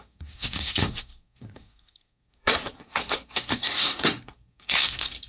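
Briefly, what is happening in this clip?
Crinkling and tearing of thin plastic packaging while trading cards are handled.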